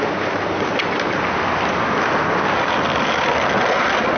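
Skateboard wheels rolling on pavement, a steady grinding rumble that grows louder near the end, with a single sharp click about a second in.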